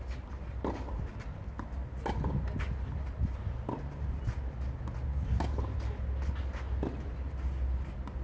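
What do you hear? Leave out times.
Tennis rally on a clay court: a racket strikes the ball in a regular back-and-forth.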